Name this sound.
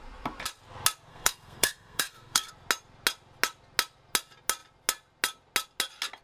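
hammer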